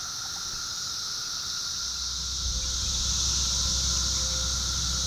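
Chorus of Brood III periodical cicadas (Magicicada), a steady high-pitched drone with a fainter steady tone beneath it. A low rumble joins about one and a half seconds in.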